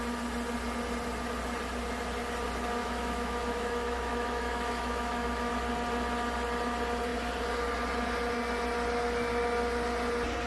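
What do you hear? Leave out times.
Diesel engine of a concrete mixer pump, together with a wheel loader's diesel, running steadily at constant speed: an even engine hum whose pitch does not change.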